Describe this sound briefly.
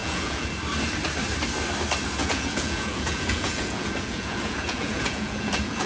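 Freight train of empty centre-beam flatcars and gondolas rolling past, with a steady low rumble and the wheels clacking over the rail joints. A steady high-pitched tone sounds over it throughout.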